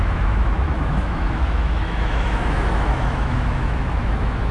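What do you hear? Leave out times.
Diesel engine of a MAN Lion's City GL articulated bus running steadily with a deep, even rumble.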